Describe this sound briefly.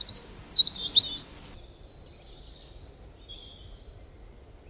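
Recorded birdsong: small birds chirping and singing in short bursts.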